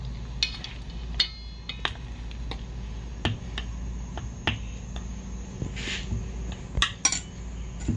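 Wooden chopsticks and a metal spoon clicking and tapping against a stainless steel bowl and a ceramic bowl while coating frog legs in flour: a dozen or so scattered sharp clicks, one about a second in ringing briefly like metal, with a short hiss or two near the middle, over a steady low hum.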